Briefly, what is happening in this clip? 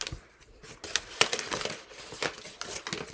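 Origami paper crinkling and rustling under the fingers as it is folded and creased by hand: a faint, irregular run of small quick crackles.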